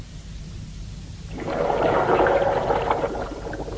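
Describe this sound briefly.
Scuba diver breathing through an aqualung regulator.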